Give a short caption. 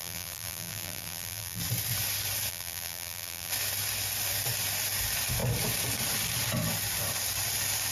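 Crab pieces with onion and garlic sizzling steadily in a frying pan. The food is stirred.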